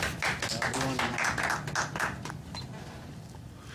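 A few people clapping briefly, a dozen or so irregular claps that die away about two and a half seconds in.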